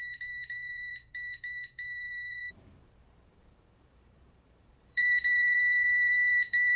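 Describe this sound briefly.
Power wheelchair joystick controller's horn buzzer sounding a steady high-pitched beep, held down for long stretches and pressed in quick runs of short toots.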